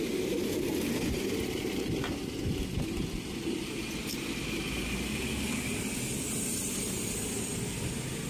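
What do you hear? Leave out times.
A car engine running steadily.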